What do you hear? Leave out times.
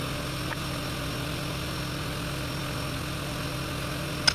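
Portable generator engine running steadily, with sharp clicks and knocks now and then as weatherboards are pried off a wall.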